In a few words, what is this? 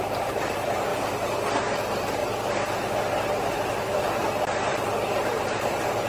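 machinery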